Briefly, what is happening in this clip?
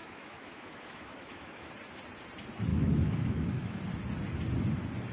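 Heavy rain pouring onto gravel ground, a steady hiss.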